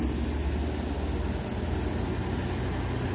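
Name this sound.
truck engine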